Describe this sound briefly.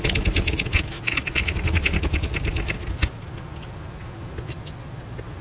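Rapid, faint clicking and ticking of small plastic parts as the opened Huawei mobile Wi-Fi router's housing is handled and fitted back together.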